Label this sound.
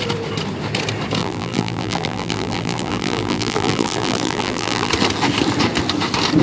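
horse hooves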